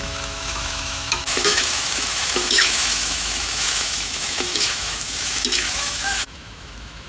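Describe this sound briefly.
Water spinach sizzling in a hot aluminium wok as it is stir-fried, with metal tongs clinking and scraping against the pan.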